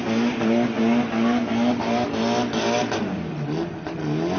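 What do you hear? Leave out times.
Drift car's engine held at high revs while it spins donuts.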